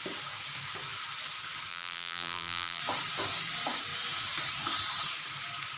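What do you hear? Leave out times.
Diced onion, carrot and green capsicum sizzling steadily in butter and oil in a frying pan over high heat, stirred with a wooden spatula that gives a few light scrapes against the pan.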